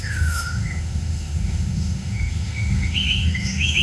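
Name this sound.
bird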